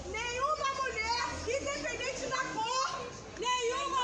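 Several women's voices raised at once, high-pitched and overlapping so that no single line of words stands out.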